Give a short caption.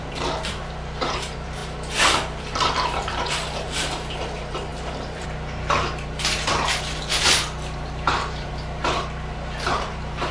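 Water splashing and sloshing as a drain auger is worked down a submerged floor drain in ankle-deep floodwater, with scattered clinks and sharper splashes over a steady low hum.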